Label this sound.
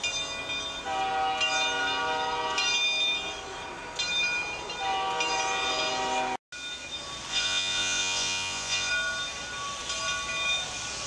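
steam locomotive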